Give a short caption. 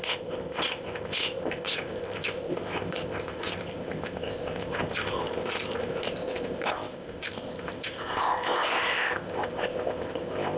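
Close-miked ASMR eating: a mouthful of biryani rice chewed with wet smacks and mouth clicks, repeated throughout.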